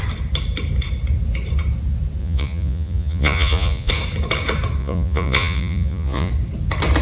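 Scattered light clicks and taps of metal hardware being handled and tightened while a dining chair is assembled, coming more often in the second half.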